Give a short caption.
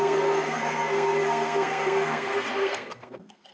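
Metal lathe running while turning down a steel hex shaft, with a steady hum.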